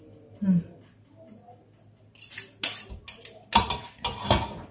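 Metal spoons clinking and scraping against a stainless steel stockpot while lifting boiled noodles: scattered sharp clinks, the loudest between about three and four and a half seconds in.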